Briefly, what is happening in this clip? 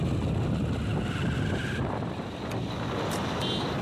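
Motorcycle engine running under way with wind rushing over the microphone.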